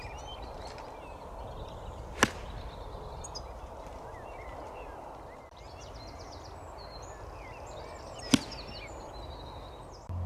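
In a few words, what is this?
golf club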